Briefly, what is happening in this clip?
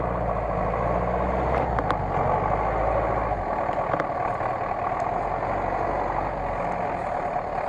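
GAZ-66 four-wheel-drive truck's engine running steadily under load as the truck crawls through deep mud.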